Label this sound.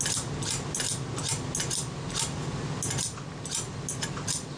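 camera shutter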